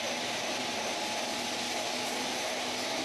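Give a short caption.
A steady mechanical drone: a machine or motor running without a break, with a constant low hum under an even rushing noise.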